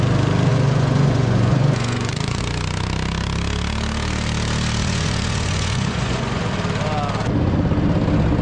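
Single-cylinder 212cc Honda-clone four-stroke engine driving a homemade jet unit, running loud and steady; its revs and level drop a little about one and a half seconds in. The engine is labouring, struggling to push the boat along.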